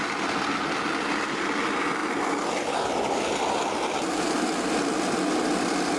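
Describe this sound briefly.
1920s McCormick-Deering burr mill grinding corn between its two steel discs.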